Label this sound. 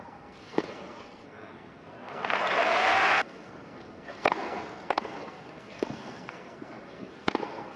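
tennis ball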